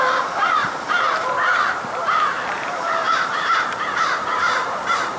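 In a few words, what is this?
bird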